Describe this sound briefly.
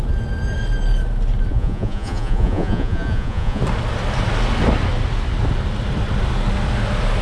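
Steady low rumble of a bicycle ride along a street, heard on an action camera: wind on the microphone and tyres on the pavement.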